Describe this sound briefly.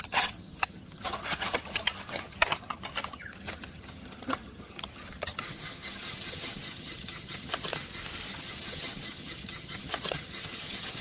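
Aluminium foil crinkling and clicking as foil containers are handled and their lids pressed shut.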